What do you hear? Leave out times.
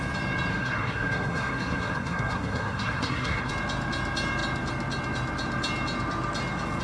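Railroad grade-crossing bells ringing in a steady rhythm over the low rumble of an approaching train.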